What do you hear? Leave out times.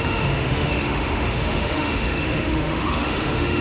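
Electric ride-on toy car's motor and gearbox whining steadily.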